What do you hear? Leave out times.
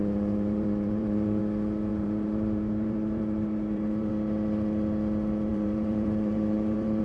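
Yamaha XSR900's inline-three engine through a Spark aftermarket exhaust, pulling away and accelerating hard through several quick upshifts, the pitch climbing and breaking at each shift.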